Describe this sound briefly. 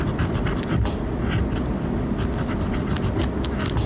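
Fountain pen nib scratching on paper in quick, irregular strokes and short pauses, writing Chinese characters in cursive script.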